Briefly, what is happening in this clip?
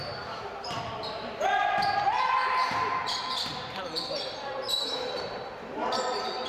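Basketball game in a gymnasium: a ball dribbling on the hardwood floor, with players' shouting voices, all echoing in the large hall.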